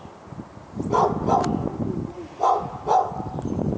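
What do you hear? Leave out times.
A dog barking over and over in quick runs of two to five barks.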